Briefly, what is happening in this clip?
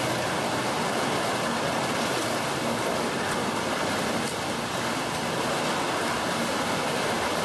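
Steady wash of water noise in an indoor swimming pool: water splashing and churning from swimmers in the lanes, over the pool hall's background din.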